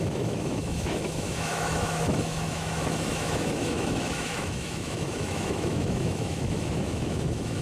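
Airbus A340-300's four CFM56 jet engines at low taxi power: a steady rumble with a whine, mixed with wind buffeting the microphone.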